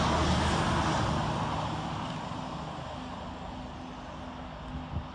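Two coupled Class 220 Voyager diesel-electric trains passing through at speed: the rush of the train and its underfloor diesel engines fades steadily as the tail end recedes, leaving a low steady hum.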